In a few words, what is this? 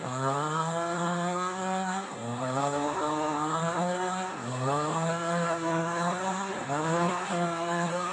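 chainsaw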